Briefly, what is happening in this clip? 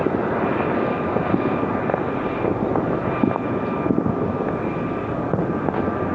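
Distant fireworks and firecrackers: a steady noisy din, broken by many scattered sharp cracks and pops, with a few held whistling tones.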